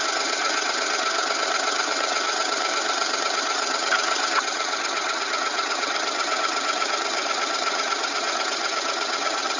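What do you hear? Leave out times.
Oil-film strength test rig running: its electric motor spins a ring against a test sample bathed in 5W30 engine oil heated to 100 °C, giving a steady dense whine and rubbing.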